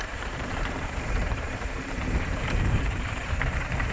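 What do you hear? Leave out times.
Wind rushing over the microphone and mountain-bike tyres rumbling over a rough dirt trail on a fast descent, with scattered knocks and rattles from the bike over bumps.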